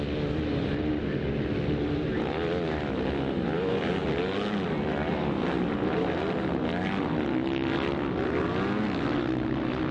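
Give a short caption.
Several motocross dirt-bike engines racing at once, their high buzzing pitches rising and falling as the riders open and close the throttle through the track.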